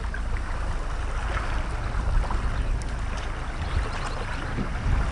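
Small waves lapping against a kayak hull, with steady wind rumble on the microphone and a few faint light ticks.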